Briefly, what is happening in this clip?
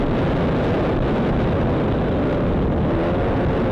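Dirt bike engine running hard at speed, mixed with wind rushing over the microphone, loud throughout.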